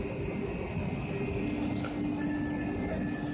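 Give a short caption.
Automatic-loading CNC wood-turning lathe running, with its dust extraction: a steady mechanical drone with a held hum and a faint high whine.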